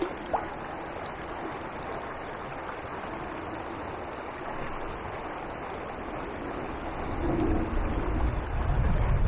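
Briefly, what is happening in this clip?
Steady rush of flowing river water.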